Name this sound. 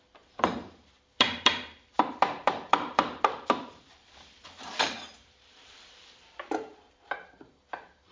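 woodworking tools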